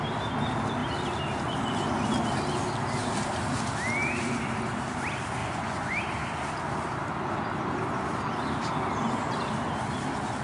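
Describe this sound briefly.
Two dogs, a Hungarian Vizsla puppy and a larger dog, romping and wrestling in tall grass: a steady rustling noise.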